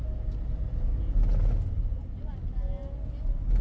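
Passenger van driving, heard from inside the cabin: a loud, steady low rumble of engine and road noise.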